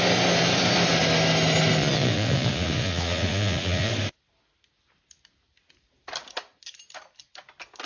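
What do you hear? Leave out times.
Wheel loader's diesel engine running under load while pushing rubble.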